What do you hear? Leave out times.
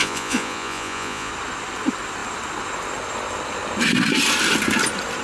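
Handling at a stick fire on river stones.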